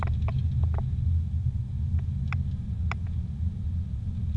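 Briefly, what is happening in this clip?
Car driving at speed, heard from inside the cabin: a steady low rumble of engine and road.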